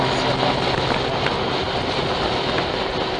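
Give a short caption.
Steady wind rush and road noise from a Honda Gold Wing motorcycle riding at highway speed, with the engine's faint hum underneath.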